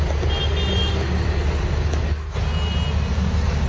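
Steady city road-traffic rumble with a few short high beeps about half a second in and again near three seconds; the sound drops out briefly just before the middle.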